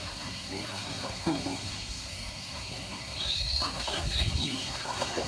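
Small birds giving short high chirps near the start and again about three and a half seconds in, over faint water splashing and a steady thin high tone.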